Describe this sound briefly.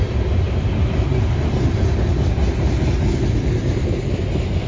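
Trash train's flat cars, loaded with open-top waste containers, rolling steadily past at trackside: a continuous rumble and rattle of steel wheels on the rails.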